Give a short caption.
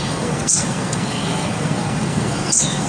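Birdsong: many short, high chirps.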